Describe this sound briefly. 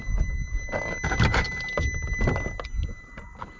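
Pickup truck door being handled and shut.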